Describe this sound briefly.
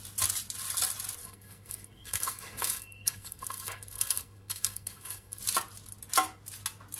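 Metal tongs spreading crinkle-cut fries across an aluminium-foil-lined baking tray: foil crinkling and scraping in repeated short bursts.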